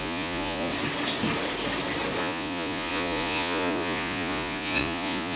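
A steady rushing hiss with a faint hum underneath. A single sharp clink of a spoon against a plate comes about five seconds in.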